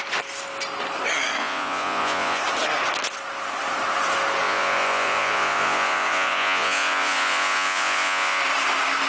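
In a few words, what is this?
diesel engine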